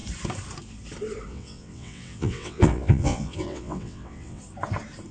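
Blender parts and kitchenware being handled on a counter: a few scattered knocks and clinks, the loudest about two and a half seconds in.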